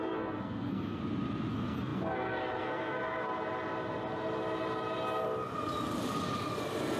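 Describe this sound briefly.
Locomotive air horn sounding the grade-crossing signal as the train approaches: two long blasts, a short one and a final long one.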